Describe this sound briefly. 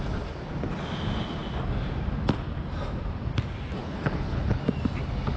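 Basketball bouncing and striking on an outdoor court.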